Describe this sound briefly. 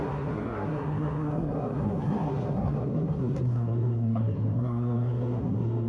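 Subaru Impreza WRX STi's turbocharged flat-four boxer engine heard from inside the cabin, driven hard at speed on a snowy rally stage.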